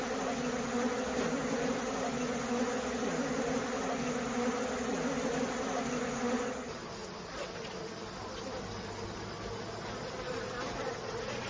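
A colony of honeybees buzzing steadily as a mass on their comb while it is cut. The hum holds a low pitch until about six and a half seconds in, when the lower part fades and a thinner, higher buzz carries on.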